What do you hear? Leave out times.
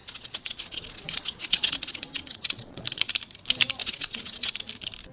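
Fast typing on a computer keyboard: a dense, irregular run of key clicks.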